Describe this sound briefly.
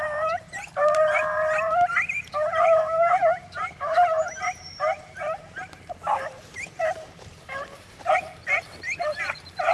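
Beagles baying, the cry hounds give while running a rabbit's scent trail.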